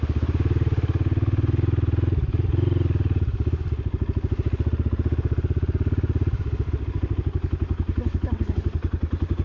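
Dirt bike engine running steadily at low revs under a slow ride over a muddy, rutted track, easing off slightly about three and a half seconds in.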